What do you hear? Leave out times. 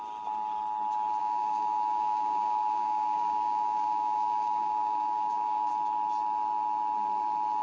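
Emergency Alert System two-tone attention signal, 853 and 960 Hz sounding together, from portable radio speakers.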